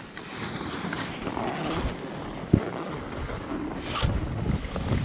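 Skis hissing and scraping over packed snow on a downhill run, with wind buffeting the microphone as the skier picks up speed. A single sharp click sounds near the middle.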